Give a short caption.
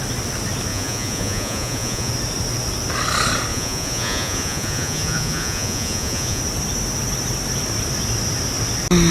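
Insects droning in a steady high-pitched chorus.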